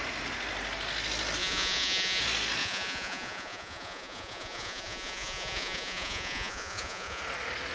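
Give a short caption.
Roadside traffic noise.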